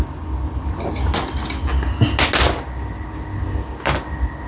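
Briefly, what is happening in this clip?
Scattered clicks and knocks from handling audio cables and an XLR connector around a rack-mount graphic equalizer, a dozen or so sharp taps at uneven intervals.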